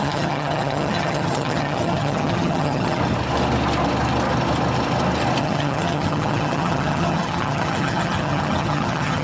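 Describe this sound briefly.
Narrow-gauge diesel locomotive engine running steadily at an even, low speed, with no rise or fall in pitch.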